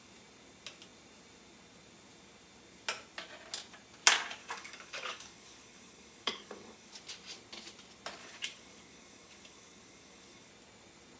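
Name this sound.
spice jars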